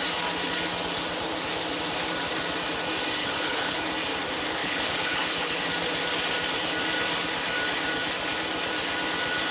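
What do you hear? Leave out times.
Steam-powered circular sawmill running, its flat belts and pulleys spinning with a fast steady clatter.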